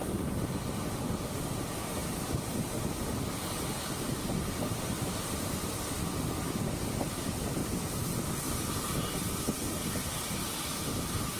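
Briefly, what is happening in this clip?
Steady rumble and wind noise of a steam-hauled passenger train running, heard from an open carriage window.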